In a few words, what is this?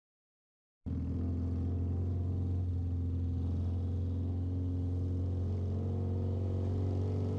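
vehicle engine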